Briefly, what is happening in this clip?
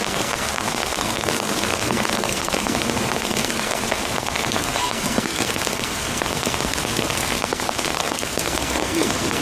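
Steady rain falling, with many sharp, close drop hits spattering throughout.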